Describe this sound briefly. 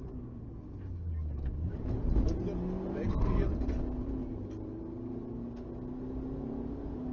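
Rally car engine heard from inside the cockpit, driven hard. The revs climb and drop back several times as it goes up and down the gears, with a few sharp knocks along the way.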